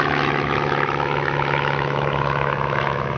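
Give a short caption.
An aircraft flying overhead.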